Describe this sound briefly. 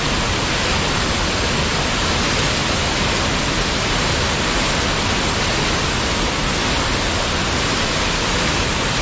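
Waterfall and whitewater rapids rushing in a steady, unbroken roar of water noise.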